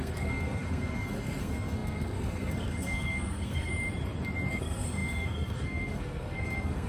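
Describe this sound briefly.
A vehicle's reversing alarm.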